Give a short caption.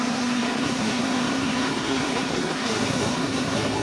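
John Deere 7950 self-propelled forage harvester running under load as it chops maize, a steady engine drone over a dense hiss, with the John Deere tractor hauling the silage trailer alongside.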